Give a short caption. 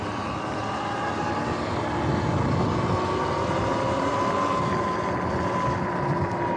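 Sur-Ron X electric dirt bike's motor whining as it is ridden, its pitch rising and falling with speed, over a steady rush of noise.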